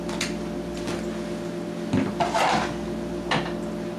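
Hard plastic clacks and knocks as a plastic pitcher and its lid are handled on a kitchen countertop. The loudest clatter comes a little past the middle, over a steady low hum.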